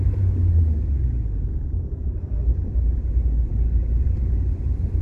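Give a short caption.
Low, steady rumble of a car's engine and tyres heard from inside the cabin while driving slowly.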